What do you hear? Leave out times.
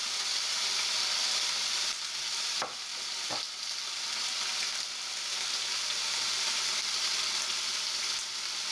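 Chicken strips sizzling in hot olive oil in a stainless steel skillet, a steady frying hiss.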